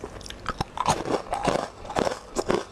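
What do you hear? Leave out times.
Close-miked eating: many crisp crunching bites and chewing, coming in quick clusters.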